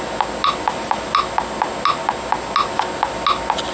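Metronome app on an iPad clicking in triplets at about 85 beats per minute: a brighter click on each beat with two duller clicks between, a little over four clicks a second.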